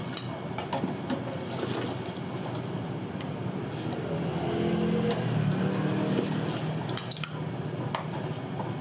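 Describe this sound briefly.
Metal spoons and a ladle clinking against ceramic soup bowls as they are filled and moved, scattered sharp clinks over a steady background noise.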